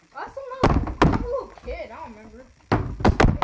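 Plastic water bottle being flipped and landing on a table top: loud, sharp thuds, two about half a second in and three more in quick succession around two and a half seconds in.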